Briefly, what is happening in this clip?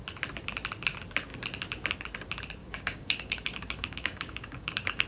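Custom E7-V2 mechanical keyboard with an aluminum plate, Tropical switches lubed with Krytox 205g0 and GeekArk BOW keycaps, typed on at a steady pace: a fast stream of clacky keystrokes with a few short pauses.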